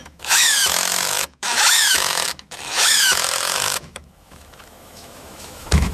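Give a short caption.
Craftsman cordless impact driver driving SD connector screws through a galvanized hurricane-tie bracket into a wooden double top plate, in four short runs with brief pauses between screws.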